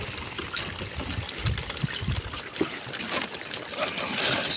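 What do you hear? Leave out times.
Water trickling and dripping as a lobster is handled in a wet plastic-mesh cage, with a few soft knocks and rattles of the mesh.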